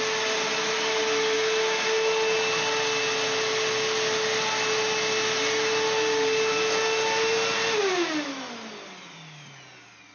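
Upright vacuum cleaner running steadily on carpet. About three-quarters of the way in it is switched off, and the motor's tone falls in pitch and fades as it spins down.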